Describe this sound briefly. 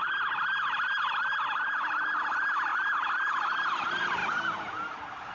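Police car sirens.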